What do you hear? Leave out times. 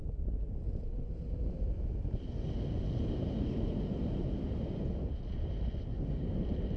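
Airflow buffeting the GoPro Hero 4 Black's microphone during paraglider flight.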